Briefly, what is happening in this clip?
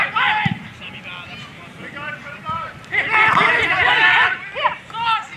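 Spectators and players shouting and calling out over a steady babble of voices.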